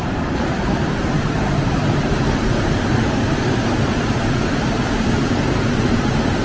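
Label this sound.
traffic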